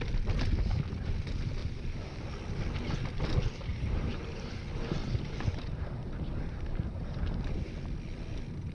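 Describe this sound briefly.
Mountain bike riding fast down a dirt singletrack: a continuous low rumble of tyres and wind rushing over the microphone, with scattered clicks and knocks from the bike over the rough ground.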